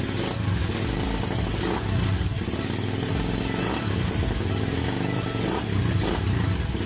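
Suzuki Raider 150's single-cylinder four-stroke engine running and being revved by twisting the throttle grip, a test of the newly installed throttle cable.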